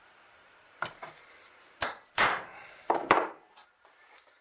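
Hammer-like strikes on metal plates held in a bench vice: about six sharp knocks with a brief ring, the loudest near the middle and about three quarters of the way through.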